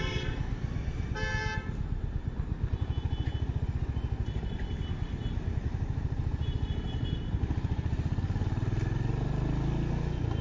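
Royal Enfield Hunter 350's 349 cc single-cylinder engine running at low revs in slow traffic, picking up revs about eight seconds in. Other vehicles' horns honk twice in the first two seconds, then toot faintly a few more times.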